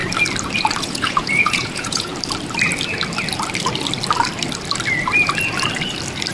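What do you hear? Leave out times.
Shallow stream flowing: a faint, steady water sound with many small quick splashes.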